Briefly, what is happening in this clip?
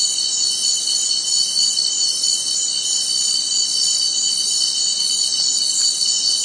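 Chorus of night insects: several steady, high-pitched trills layered over one another, each with a fine rapid pulse.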